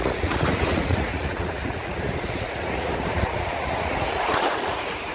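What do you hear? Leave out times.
Wind rushing over the microphone during a fast downhill run on a groomed ski slope, with the hiss and scrape of edges carving packed snow.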